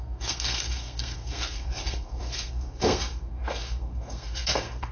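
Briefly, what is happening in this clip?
A metal spoon clinking and scraping against a stainless steel pot and a small bowl as seasoning is spooned into the pot.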